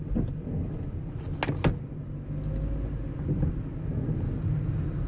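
Steady low engine and road rumble of a vehicle in motion, heard from inside the cab, with two sharp clicks close together about one and a half seconds in.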